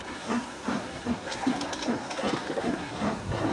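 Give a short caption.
Steam locomotive working hard.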